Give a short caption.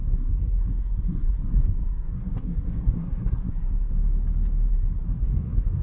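Steady low rumble inside the cabin of a 2019 BMW 2 Series Active Tourer, a 1.5-litre petrol car with a seven-speed dual-clutch gearbox, driving at city speed: engine and tyre noise.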